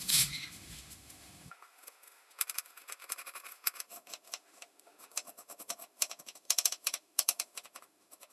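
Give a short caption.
Chef's knife chopping a peeled onion on a bamboo cutting board.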